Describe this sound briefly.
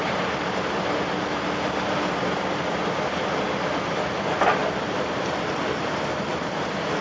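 Steady rush of wind and water on the deck of a moving car ferry, with a low hum from the ship's engines underneath.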